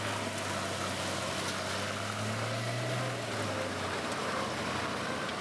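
Toyota Land Cruiser's engine running steadily while the vehicle is bogged in mud and being recovered. Its pitch rises a little about two and a half seconds in, then drops back.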